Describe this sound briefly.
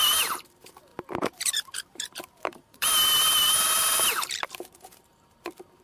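A small electric power tool running in three short bursts.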